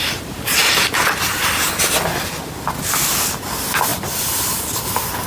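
Pen writing on paper in a workbook, a faint series of short scratching strokes.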